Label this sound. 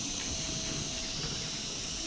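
cicada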